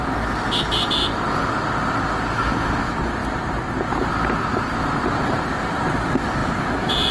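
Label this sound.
motorcycle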